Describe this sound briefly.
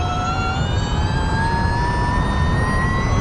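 Ducati V21L MotoE electric racing motorcycle accelerating hard: the electric motor's whine rises steadily in pitch as speed climbs, over the rush of wind on the onboard microphone.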